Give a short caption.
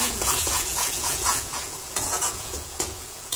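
Mashed eggplant bharta frying in oil in a kadai, sizzling, while a metal spatula stirs and scrapes it against the pan with sharp clicks.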